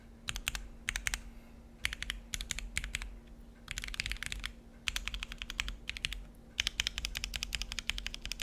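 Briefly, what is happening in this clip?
Typing on a NEO65 gasket-mount mechanical keyboard fitted with lubed JWICK Molly linear switches on an aluminium plate, no foam, with Cherry Olivia keycaps: quick clacky keystrokes in bursts with short gaps between them.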